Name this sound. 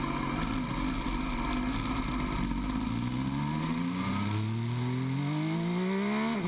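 motorcycle engine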